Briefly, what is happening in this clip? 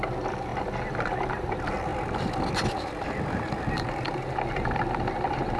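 Steady rumble of a bicycle ride: wind on the microphone and tyres rolling on a paved path.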